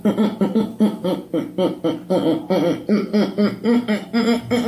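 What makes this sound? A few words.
laughter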